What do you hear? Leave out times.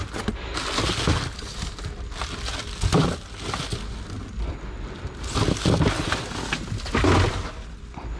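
Rummaging through dumpster trash: a string of thuds, knocks and rattles as items are moved and dropped, with rustling in between.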